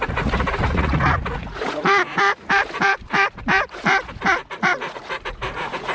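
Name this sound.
duck call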